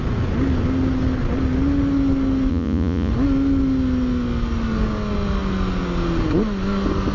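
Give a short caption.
2019 Kawasaki Ninja ZX-6R's inline-four running through its Akrapovic exhaust, recorded on the moving bike.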